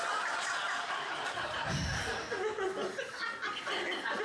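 Audience laughing and chuckling in response to a joke, many voices at once, with a short low thud about two seconds in.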